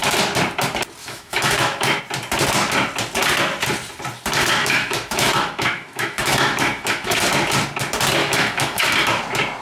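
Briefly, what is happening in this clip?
A speed bag punched in fast runs by a gloved boxer, the bag rebounding off its overhead platform in a rapid, continuous stream of thuds and taps.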